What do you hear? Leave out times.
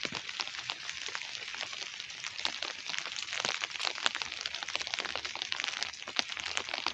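Rain falling: a steady hiss with many small, crisp raindrop ticks close by.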